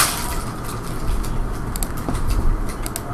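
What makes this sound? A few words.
plastic wrap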